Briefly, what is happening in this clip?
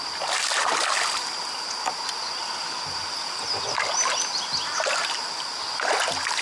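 Kayak paddle dipping and splashing, with water sloshing against the hull.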